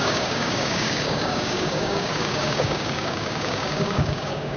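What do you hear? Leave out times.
Steady outdoor street noise.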